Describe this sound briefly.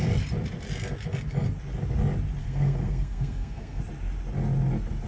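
Wind rumbling on a smartphone microphone riding in an open cable-car cabin.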